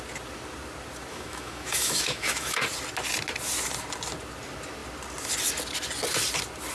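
Pages of a photo book being turned by hand: paper rustling about one and a half seconds in with one sharp snap of a page just before three seconds, then a softer rustle of paper around six seconds.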